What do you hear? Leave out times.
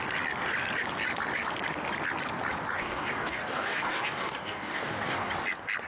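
A crowd of mallards calling close up: a dense, unbroken stream of short quacks and chattering calls.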